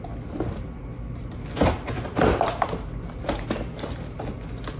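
A cardboard box being handled and pulled at to get it open: scattered knocks, scrapes and crackles of cardboard, loudest in a short cluster about two seconds in.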